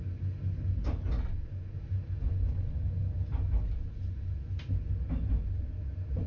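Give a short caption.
Regional diesel train heard from the driver's cab at speed.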